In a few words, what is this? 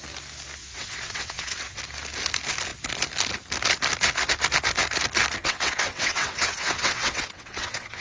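plastic packaging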